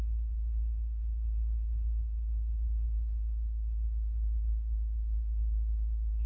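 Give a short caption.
Deep, steady electrical hum: a single low tone that slowly grows louder.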